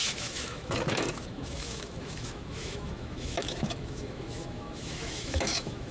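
A kitchen knife cutting the rind off a netted melon, with four sharp knocks spread a second or more apart as the blade or fruit meets the plastic tray.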